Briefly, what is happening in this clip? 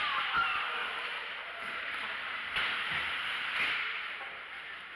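Live ice hockey play: skates scraping and carving on the ice, with several sharp clacks of sticks and puck and thuds against the boards.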